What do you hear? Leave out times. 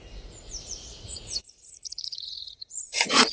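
A chef's knife chopping green chilies and fresh herbs on a wooden cutting board, in quick runs of knife strikes broken by short pauses. Birds chirp in the background.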